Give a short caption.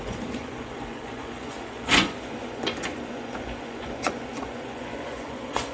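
Scattered light clicks and taps from multimeter test leads being handled and touched to the inverter's output terminals, about six in all.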